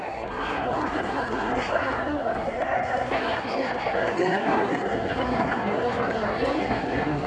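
Crowd chatter: many people, mostly women, talking at once, a steady babble with no single voice standing out.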